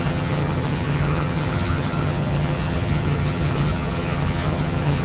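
Train made up of KCSM locomotives rolling past, a steady loud rumble with wheel-on-rail noise.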